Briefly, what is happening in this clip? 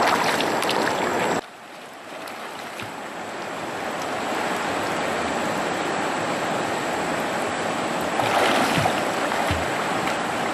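Steady rush of flowing stream water.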